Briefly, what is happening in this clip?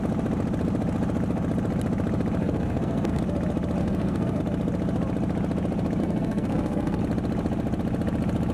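Inboard engine of a wooden river trawler running steadily at constant speed, a low, even drone with no change in pitch.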